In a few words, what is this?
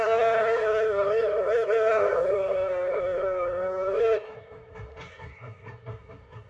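steam locomotive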